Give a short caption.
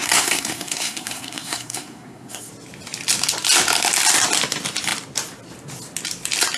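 Foil wrappers of Panini Elite Extra Edition baseball card packs being torn open and crinkled.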